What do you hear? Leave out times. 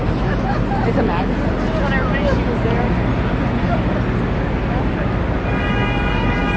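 Busy city street traffic: a steady hum of vehicle engines and road noise, with passers-by talking.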